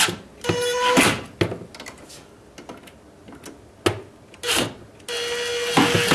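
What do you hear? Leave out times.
Cordless drill-driver driving receptacle mounting screws into the electrical box, run in spurts.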